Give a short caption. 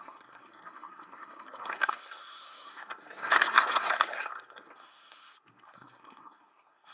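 Scuba diver breathing through a regulator underwater.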